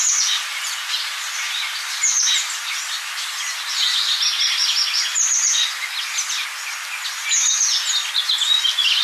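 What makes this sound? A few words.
bird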